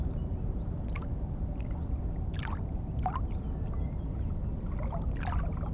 Recordinf of the very small waves of the Seine river in Aizier, in a bucolic place.
Aizier, France